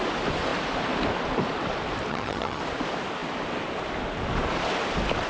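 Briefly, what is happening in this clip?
Whitewater rapids rushing and splashing around a canoe, with wind buffeting the microphone.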